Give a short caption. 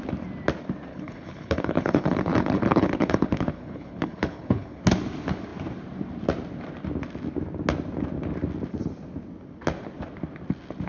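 Fireworks exploding.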